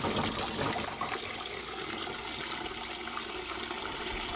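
Kitchen tap running steadily into a glass bowl of blanched perilla leaves in a stainless steel sink, the water splashing over the greens as they are rinsed.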